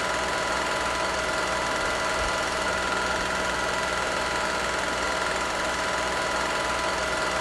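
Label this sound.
film projector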